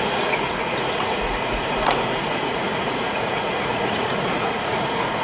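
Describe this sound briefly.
Darkroom print processing: a faint steady trickle of water.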